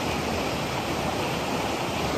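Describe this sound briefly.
Mountain stream rushing over boulders and through rapids, a steady, even rush of water. The stream is running high and swollen after heavy rain.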